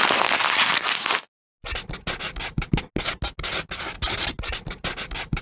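Writing on paper: a steady scratching for about a second and a half, a short pause, then a run of quick, short scratchy strokes of handwriting.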